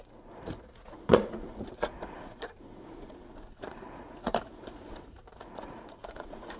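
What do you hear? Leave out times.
A Bluetooth motorcycle helmet headset being unboxed by hand: cardboard box and plastic bags crinkling and rustling, with irregular clicks and knocks as parts are handled and set down.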